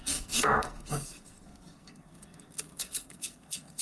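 A knife cutting into a papaya melon: a few sharp cuts, the loudest under a second in, then from about three seconds in a run of short crisp taps, about three a second, as the blade goes through the fruit.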